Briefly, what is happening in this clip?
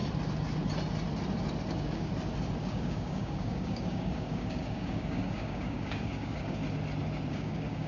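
Diesel locomotive engine running as the locomotive moves along the track, a steady low drone that slowly weakens as it draws away.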